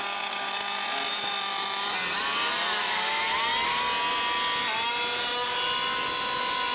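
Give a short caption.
Small two-stroke RC car engines buzzing at high revs.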